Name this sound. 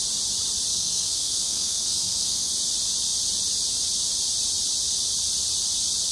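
insects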